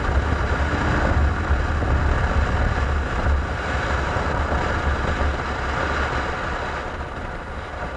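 BMW F650 motorcycle's single-cylinder engine running under way, with wind rushing over the action camera's microphone, a steady low rumble that grows gradually quieter over the last couple of seconds.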